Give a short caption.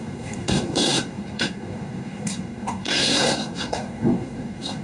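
Metal spoon clicking and scraping against a steel plate as fried rice is scooped up and eaten: a few separate clicks and two longer scrapes.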